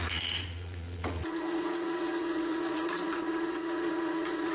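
A short scrape, then a steady hum sets in about one and a half seconds in, with a few light clicks of a metal spatula against a steel frying pan as the filling is stirred.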